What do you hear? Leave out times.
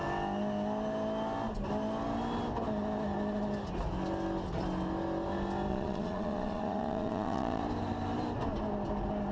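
Ford Escort RS2000 rally car heard from inside the cabin at full stage pace, the engine revving up and dropping back again and again as it is driven hard through the gears.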